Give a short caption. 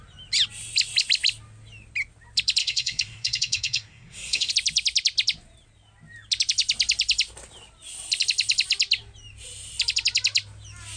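Bar-winged prinia (ciblek) calling in rapid runs of sharp, high ticking notes.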